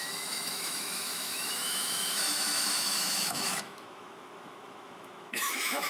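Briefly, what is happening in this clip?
Cordless drill boring a hole through a wooden block.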